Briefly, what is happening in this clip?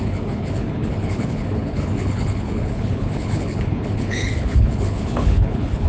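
Colored pencils scratching and rubbing faintly on paper while shading.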